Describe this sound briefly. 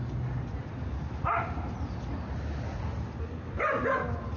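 A dog barking in short, separate barks.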